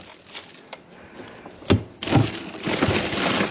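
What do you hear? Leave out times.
Plastic bags and packaging rustling and crinkling as a gloved hand rummages through a bin of bagged groceries.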